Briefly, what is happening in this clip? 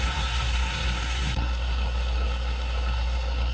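Running IBM PC AT with its case open.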